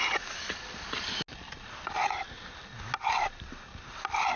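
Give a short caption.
Kitchen knife slicing tomatoes on a wet wooden cutting board.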